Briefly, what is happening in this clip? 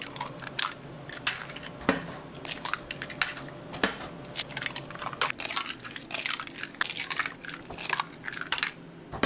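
Raw eggs being cracked one after another, a long run of sharp, irregular cracks and clicks.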